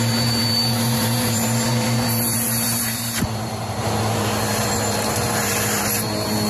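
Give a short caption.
Bagless vacuum cleaner running with its hose nozzle on carpet: a steady motor hum with a high whine, its level rising and falling as it picks up debris.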